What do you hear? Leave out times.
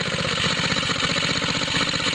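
Small air-cooled engine running steadily, belt-driving a water pump. The engine is leaking at the head gasket and has lost compression.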